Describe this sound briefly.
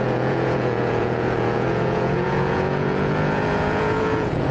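Engine of a Spec Sportsman dirt race car heard from inside the cockpit, running hard around the track. Its pitch rises and falls through the turns.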